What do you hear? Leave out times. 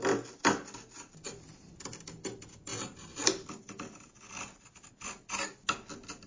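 Wild plum wood being abraded.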